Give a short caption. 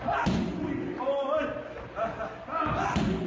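Muay Thai strikes landing on held Thai kick pads.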